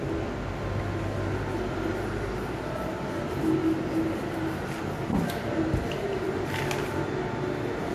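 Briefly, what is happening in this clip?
Wooden rolling pin rolling out puff pastry dough on a wooden board: a soft, low rolling sound over a faint steady hum.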